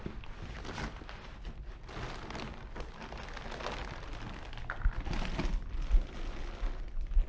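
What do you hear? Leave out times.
Plastic wrap and brown packing paper crinkling and rustling in irregular bursts as long metal parts are unwrapped by hand from their box.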